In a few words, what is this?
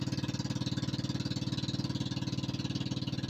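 boat engine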